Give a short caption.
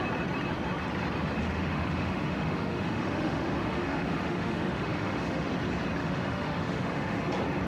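Steady rushing outdoor noise with indistinct voices and a few faint clicks.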